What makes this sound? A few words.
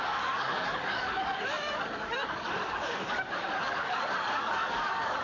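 audience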